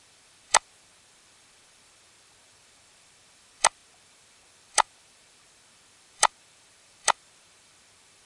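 Five sharp clicks of a computer mouse button, spaced irregularly, with near silence between them.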